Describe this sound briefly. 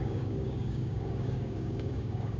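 A steady low hum and rumble runs throughout, from an unidentified motor or machine.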